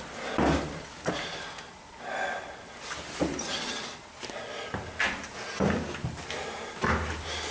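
Footsteps climbing worn stone stairs: a handful of irregular thumps and scuffs spaced unevenly, with rustle from a handheld camera between them.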